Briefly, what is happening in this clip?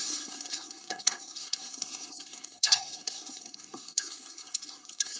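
Mutton pieces frying in hot oil in a pressure cooker pot while being stirred.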